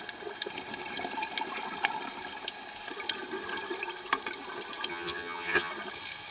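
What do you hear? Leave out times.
Underwater recording of a scuba diver breathing through a regulator.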